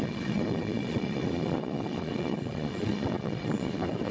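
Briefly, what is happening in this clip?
Sachkhand Express passenger train pulling out of a station, heard from an open coach doorway: a steady rumble of wheels on the track with a few scattered clicks.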